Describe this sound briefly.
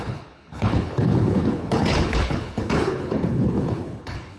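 Skateboard rolling on a mini ramp: the wheels rumble steadily, broken by several sharp thuds and clacks as the board hits the ramp.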